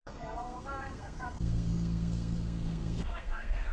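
Voices talking, then a steady low engine hum, like an idling motor, that cuts in abruptly after about a second and a half and stops just as suddenly about a second and a half later. Voices come back near the end.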